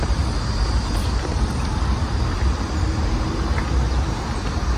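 Wind buffeting a phone's microphone outdoors: a steady, uneven low rumble over faint open-air background.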